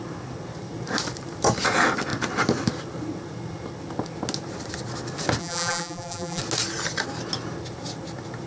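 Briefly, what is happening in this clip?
Cardstock and paper being handled and pressed into place: quiet, intermittent rustling and scraping with scattered light taps and clicks.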